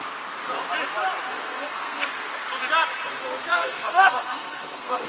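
Footballers' voices calling and shouting to each other during play, heard at a distance as short scattered calls over steady faint outdoor noise, the loudest near the end.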